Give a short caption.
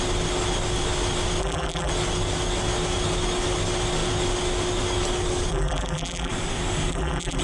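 Refrigeration equipment running close by: a steady, loud mechanical noise of fan and compressor.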